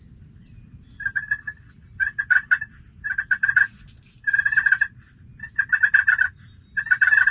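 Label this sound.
game call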